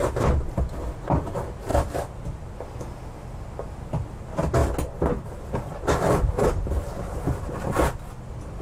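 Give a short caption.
A knife cutting the packing tape on a cardboard box, and the cardboard being scraped and pulled open.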